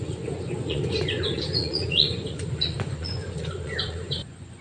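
Small songbirds chirping and twittering, a quick run of short high notes and little pitch glides, over a steady low background rumble that cuts off abruptly near the end.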